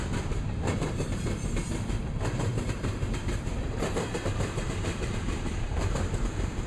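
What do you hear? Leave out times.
Double-stack intermodal container train rolling past: the steel wheels of the loaded well cars rumble steadily and clatter over the track diamonds in a constant run of sharp, irregular clacks.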